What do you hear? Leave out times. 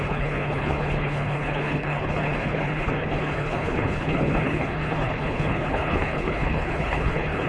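Yamaha MT-03 motorcycle riding at a steady road speed over cobblestones, a steady engine note under wind and road rumble.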